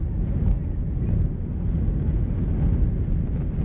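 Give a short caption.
Airbus A320 jet engines and rushing air heard inside the cabin during the climb just after takeoff: a loud, steady low rumble.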